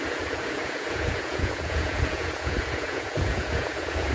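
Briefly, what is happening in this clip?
Steady background hiss of indoor room noise, with irregular low rumbles and bumps.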